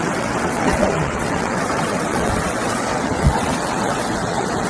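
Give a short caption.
Fast mountain stream rushing over rocks: a steady, unbroken rush of water.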